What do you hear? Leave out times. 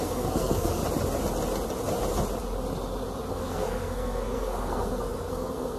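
Swarm of honey bees buzzing in a steady drone as they are shaken off a tree branch into a box and fly about in the air.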